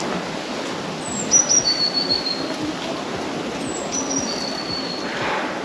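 A small songbird singing a short, high phrase that falls in steps, twice about three seconds apart, over steady outdoor background noise.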